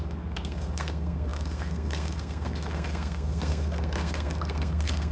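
Plastic packaging bag and paper crinkling and rustling as they are handled, in many small irregular crackles, over a steady low hum.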